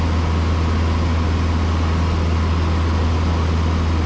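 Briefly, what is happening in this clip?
Cessna 152's four-cylinder Lycoming O-235 engine and propeller running at a steady power setting: a loud, even, low drone that does not change.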